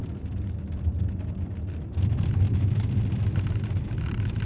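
Rain falling on a car, heard from inside the cabin, over a low rumble that grows louder about two seconds in.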